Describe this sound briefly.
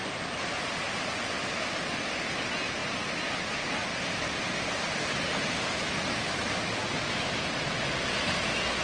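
Ocean surf breaking and washing up a sandy beach, a continuous steady rush of waves.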